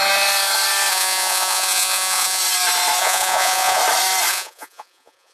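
Chicago Electric corded jigsaw running and cutting into a pine board: a steady motor whine with the blade rasping through the wood. It stops about four and a half seconds in, followed by a couple of small knocks and then near silence.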